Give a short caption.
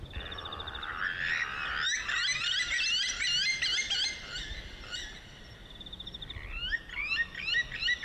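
Blacksmith lapwings giving rapid series of sharp metallic 'tink' calls in two bouts.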